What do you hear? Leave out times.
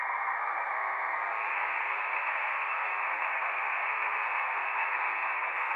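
Shortwave radio hiss from a smartphone SDR receiver in lower-sideband mode on the 40-metre amateur band: a steady rush of band noise.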